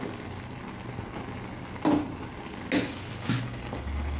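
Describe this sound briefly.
Blue plastic ladle stirring a thick tomato-and-meat stew in a white enamel pot, knocking against the pot several times with sharp clacks. A low steady hiss runs underneath.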